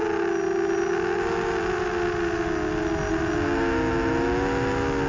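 FPV drone's electric motors and propellers whining steadily, heard from the craft's onboard camera, with several pitches drifting up and down separately as the throttle shifts, over a low rush of air.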